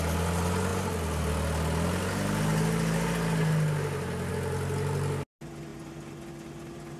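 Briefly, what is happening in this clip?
UAZ-469 off-road vehicle engines revving and working under load on steep slopes, the pitch rising and falling with the throttle.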